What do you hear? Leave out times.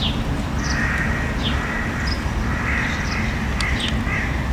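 Hooded crow cawing.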